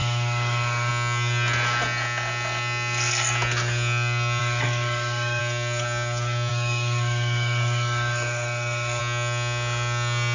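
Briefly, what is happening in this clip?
Corded electric hair clippers buzzing steadily while shearing off a thick beard.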